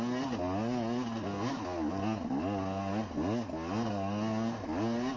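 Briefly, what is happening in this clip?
Dirt bike engine revving up and down over and over, under load on a steep, rocky climb.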